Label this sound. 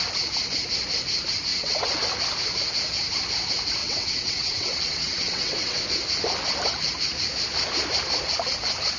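cricket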